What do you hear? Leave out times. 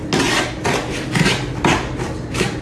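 Metal fork scraping and tapping against a plate while stirring seasoning into flour, in quick, irregular strokes.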